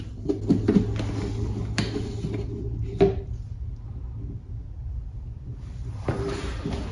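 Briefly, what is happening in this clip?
Motor oil pouring from the spigot of a bag-in-box container into a plastic measuring jug.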